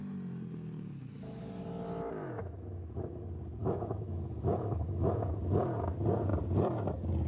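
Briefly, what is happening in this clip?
KTM 1290 Super Duke R's V-twin engine held on the throttle through a wheelie, its pitch wavering up and down.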